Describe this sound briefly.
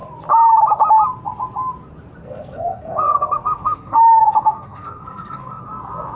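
Zebra dove (perkutut) cooing.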